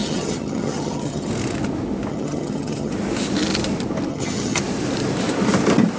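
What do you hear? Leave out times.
Running and road noise of a Tesla Model S with air suspension driving slowly, picked up by a microphone clipped to the right front shock absorber.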